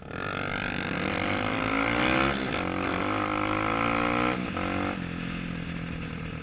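Kawasaki dirt bike engine heard from on board, revving up under hard acceleration with two upshifts, about two and a half and five seconds in, each dropping the pitch before it climbs again, then running at a steadier pitch near the end.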